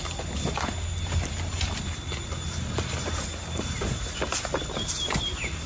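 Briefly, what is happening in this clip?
A crew pushing a heavy hardwood log up wooden skid poles onto a truck: scattered knocks and scrapes of wood on wood, with short calls and grunts from the men.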